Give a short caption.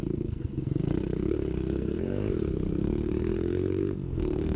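Pit bike's small single-cylinder engine running under way.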